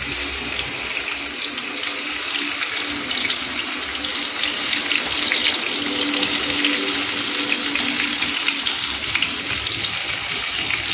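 Marinated prawns sizzling in hot oil in a kadai as they are laid in one by one: a steady hiss with many fine crackles.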